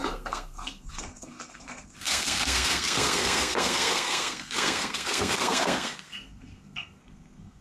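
Rustling and crinkling as lamp packaging and parts are handled during assembly. The sound is loudest in two stretches in the middle, with light clicks and knocks before and after.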